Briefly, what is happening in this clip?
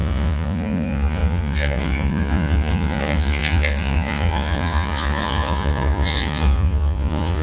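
City street traffic: cars and vans driving past, with a steady low rumble throughout.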